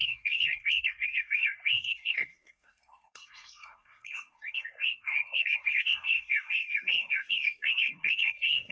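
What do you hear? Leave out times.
Red-billed leiothrix singing.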